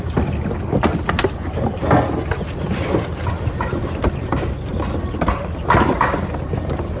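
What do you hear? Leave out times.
Goat kids suckling from nipple bottles on a feeding stand: irregular sucking and smacking clicks, with three louder, longer noises spread through.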